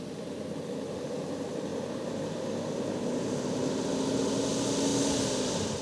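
A 4x4 pickup truck driving slowly toward and past, its engine and tyres growing louder, with a steady engine hum that fades about five and a half seconds in.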